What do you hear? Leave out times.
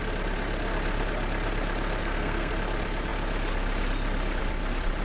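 Recovery tow truck's engine idling steadily.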